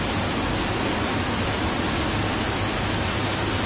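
Loud, steady rush of wind and turboprop engine noise inside the cargo hold of a C-130J Super Hercules flying with its paratroop door open, with a steady low drone underneath.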